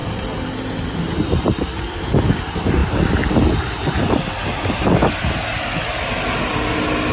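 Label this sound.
car engine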